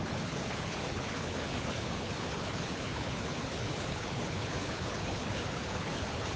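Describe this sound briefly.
A river in flood pouring over a waterfall: a loud, steady rush of muddy floodwater.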